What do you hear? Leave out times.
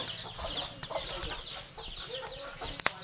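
A bundle of thin sticks stirring and sweeping popcorn through hot sand in a metal wok: a dense run of short clicks and scrapes. Hens cluck in the background.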